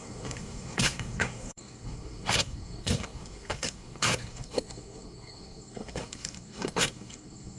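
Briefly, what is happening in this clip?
Bamboo being worked by hand.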